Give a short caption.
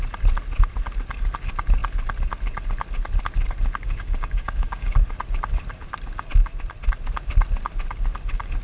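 Horse's hooves clip-clopping steadily on a paved road, with a rapid clicking over them from a GoPro Hero camera that has worked loose on its helmet mount.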